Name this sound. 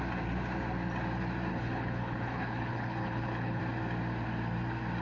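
bulldozer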